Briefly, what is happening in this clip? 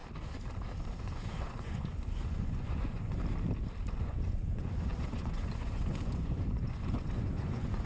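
Wind buffeting the microphone as a mountain bike descends a rough trail at race speed, with the tyres rumbling over dirt and frequent knocks and rattles from the bike over roots and rocks.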